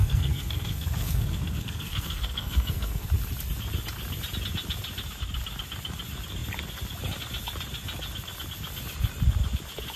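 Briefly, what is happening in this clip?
Insects chirping in rapid pulsed trills that come and go, over a low rumble with scattered clicks and a few low thumps.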